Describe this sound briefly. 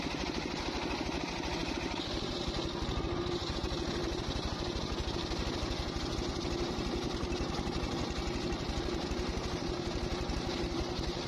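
Homemade engine-driven circular sawmill ripping teak logs: the engine runs steadily under the high-pitched noise of the blade cutting the wood.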